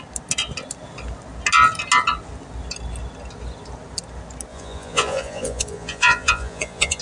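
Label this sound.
cooking pot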